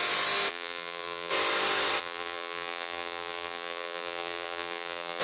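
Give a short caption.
Spindle of a 6090 CNC router running at high speed while its engraving bit cuts a design into a wooden board.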